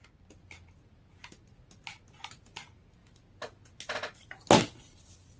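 Hot-glue crafting with faux fur: scattered light clicks and taps from the glue gun and hands working the basket, a short rustle about three and a half seconds in, then one sharp knock just after, the loudest sound.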